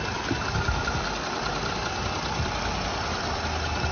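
A Jeep's 3.6-litre Pentastar V6 idling steadily, heard close up with the hood open.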